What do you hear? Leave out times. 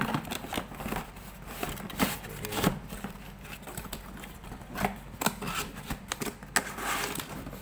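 Handling noise from a cardboard box and a laptop power adapter: irregular knocks, scrapes and rustles as the box is packed.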